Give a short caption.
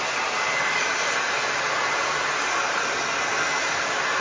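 Handheld hair dryer running steadily to blow-dry wet paint: an even rush of air with a faint steady whine, swelling slightly louder a couple of times.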